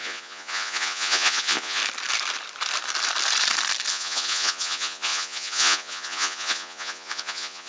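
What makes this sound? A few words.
plastic packet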